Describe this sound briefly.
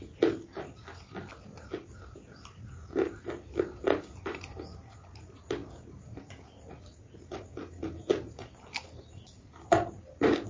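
Slate pencils and shale stone being bitten and chewed close to the microphone.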